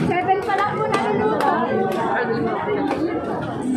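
Chatter of many overlapping voices in a street crowd, with no other sound standing out.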